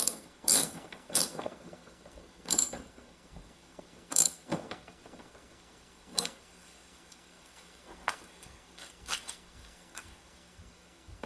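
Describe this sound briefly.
Socket ratchet wrench clicking in quick runs of strokes as a nut on the cart is tightened.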